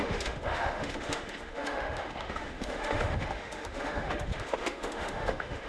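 Rockrider mountain bike rattling over rough ground: a quick, irregular run of clicks and knocks from the frame, chain and tyres, over low wind rumble on the camera's microphone.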